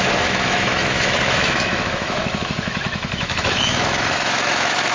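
Yerf-Dog go-kart's small engine running as the kart drives across a dirt field.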